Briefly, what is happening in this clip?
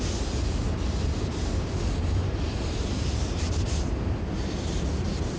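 A hand and smoothing pad rubbing and sliding over the surface of a full-size clay car model, a soft swishing hiss that comes in passes, over a steady low rumble.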